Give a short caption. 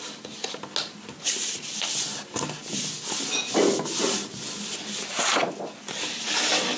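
A sheet of thin pink cardboard being handled and folded by hand on a tabletop: irregular rustling, rubbing and scraping as the card is rolled, flattened and its creases pressed down, with a couple of sharp taps.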